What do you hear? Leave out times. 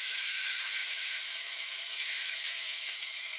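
Raw chicken pieces sizzling in hot oil with onion and garlic in a nonstick wok, a steady loud frying hiss. A plastic spatula stirs them, with a few short scraping clicks against the pan.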